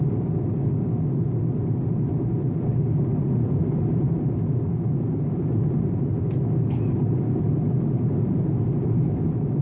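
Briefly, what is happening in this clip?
Steady cabin noise of a jet airliner in cruise, heard from a window seat: the low, even rumble of the engines and the airflow past the fuselage.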